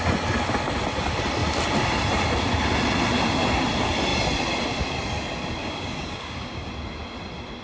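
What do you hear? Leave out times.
A freight train of empty container flatcars and hopper wagons hauled by an EF65 electric locomotive, passing close by: wheels clattering rapidly over the rail joints.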